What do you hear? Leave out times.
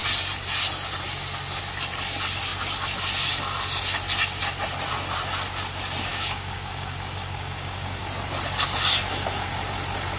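Water spraying from a hose wand in a steady hiss, over an engine idling steadily underneath.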